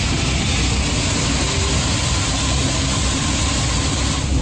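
Inside a moving van in heavy rain: a steady low rumble of engine and road noise under an even hiss of rain and wet tyres.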